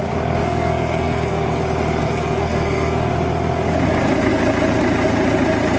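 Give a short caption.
Off-road 4x4 engine running, its revs rising and falling several times.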